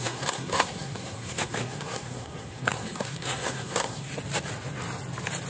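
Hands squeezing and crumbling a wet, sandy concrete chunk in a basin of water: irregular gritty crunches and crackles as it breaks apart.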